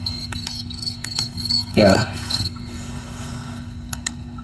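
Crickets chirping in quick, evenly repeated high chirps through the first half, over a steady low hum. About two seconds in, a brief low vocal sound from a man and a sharp click stand out as the loudest moment.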